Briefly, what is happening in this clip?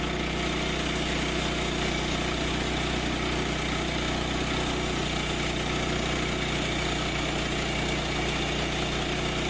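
Woodland Mills HM122 portable bandsaw mill running steadily, its small gas engine driving the band blade as the saw head is pushed through a log.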